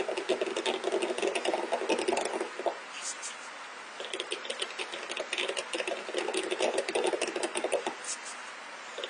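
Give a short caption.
Steel seal-carving knife cutting into a stone seal face.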